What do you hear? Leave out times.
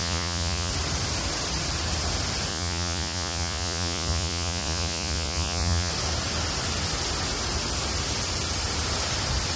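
Steady, unbroken rush of water from a fountain splashing into a pond.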